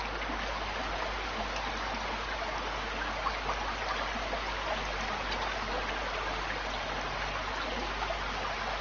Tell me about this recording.
streams, Small streams, Zoom H6 XY